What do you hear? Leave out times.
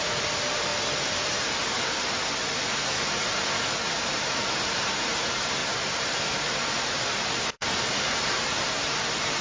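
Steady loud noise of a stone flour mill plant's machinery running.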